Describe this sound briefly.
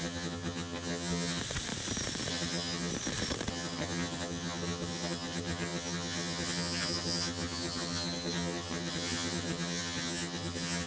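Dense, continuous barrage of fireworks.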